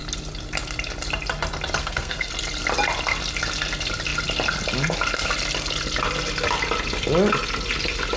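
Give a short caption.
Frozen spring rolls (chả giò) deep-frying in hot oil: a dense, crackling sizzle. The water on the rolls' frozen surface is boiling off in the oil, the first stage of frying.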